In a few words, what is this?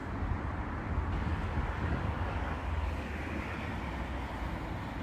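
tram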